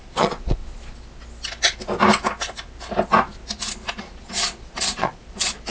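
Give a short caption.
Click-type torque wrench ratcheting on the propeller hub bolts: short runs of quick clicks with brief pauses between, as the bolts are tightened one after another to their final torque.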